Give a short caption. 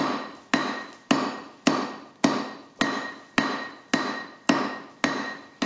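Hand hammer striking a red-hot steel bar on an anvil, drawing it down.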